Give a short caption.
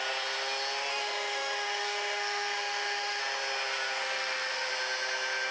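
Handheld angle grinder cutting into the steel frame rail of a 1972 Chevrolet C10, a steady high whine.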